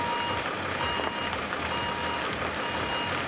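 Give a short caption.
Vehicle backup alarm beeping at an even pace, over a loud steady rushing background.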